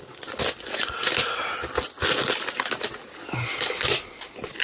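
Clear plastic wrap crinkling and crackling in irregular bursts as it is slit with a small knife and pulled off a box, with a few louder crackles about one and three and a half seconds in.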